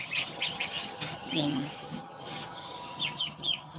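Muscovy ducklings peeping: scattered thin, high chirps, then a run of quick falling peeps near the end.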